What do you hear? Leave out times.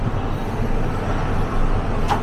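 Steady low rumble and hum of a parked double-decker coach's running machinery, heard from inside the cabin.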